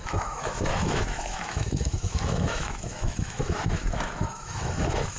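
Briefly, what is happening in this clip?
Footsteps crunching through fresh snow at an even walking pace, a short grainy crunch with each step.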